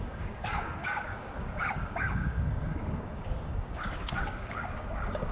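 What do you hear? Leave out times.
A series of short animal calls: one.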